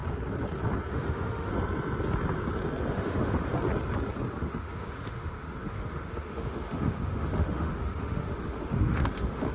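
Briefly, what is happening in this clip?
Wind rushing over the microphone on a moving Yamaha motor scooter, with the scooter's engine running underneath.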